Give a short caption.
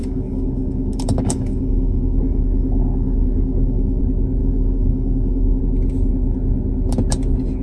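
Porsche 957 Cayenne GTS 4.8-litre V8 idling steadily, heard from inside the cabin as a low hum, with a few sharp clicks from cabin switches and buttons.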